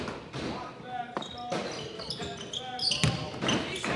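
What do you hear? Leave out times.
A basketball being dribbled and bounced on a wooden sports-hall floor during play, in a series of sharp thuds, with players' shouts and calls. The sound echoes in a large hall.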